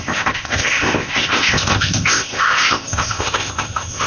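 Day-old kittens mewling.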